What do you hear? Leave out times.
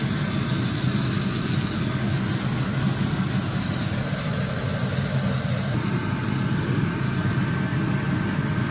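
Shrimp, spinach and garlic simmering and sizzling in a frying pan, over a steady mechanical hum.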